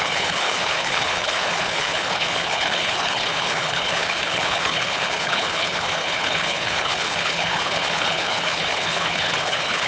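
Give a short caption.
Airbus A320's CFM56 jet engines at idle thrust as the airliner taxis: a steady whine over a broad hiss, unchanging throughout.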